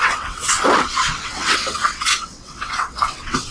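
Irregular light clicks and rustling, a few each second.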